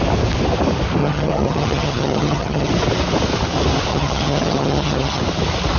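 Wind buffeting the microphone and water rushing past the hull of a small motorboat under way, over a low steady drone from its engine.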